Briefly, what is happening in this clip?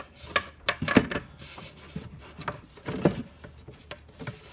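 Scattered clicks, knocks and rubbing from a plywood door panel being handled while its concealed cabinet hinge is pushed onto its mounting plate.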